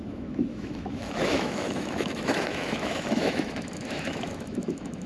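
Water splashing and sloshing at the surface as a hooked fluke thrashes beside a kayak while it is reeled in, in short irregular bursts over wind buffeting the microphone.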